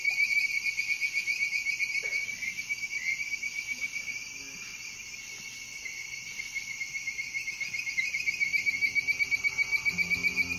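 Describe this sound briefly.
Chorus of male bird-voiced treefrogs calling.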